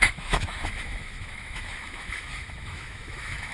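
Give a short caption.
Water rushing and splashing along the hull of a small sailing proa under way through choppy water.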